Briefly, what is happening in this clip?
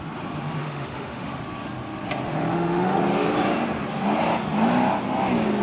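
Modified off-road competition vehicle's engine revving hard and easing off over and over as it drives a dirt course.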